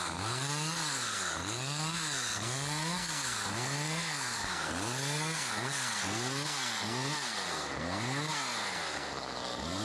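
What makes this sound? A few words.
chainsaw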